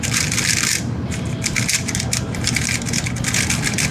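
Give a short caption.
A MoYu HuaMeng YS3M MagLev 3x3 speedcube being turned fast through a timed solve: rapid runs of plastic clicking from the layer turns.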